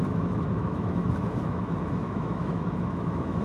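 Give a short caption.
Steady road and engine noise of a car driving along, heard from inside the cabin.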